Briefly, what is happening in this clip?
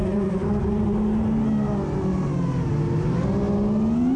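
Onboard sound of a radio-controlled model plane's motor and propeller.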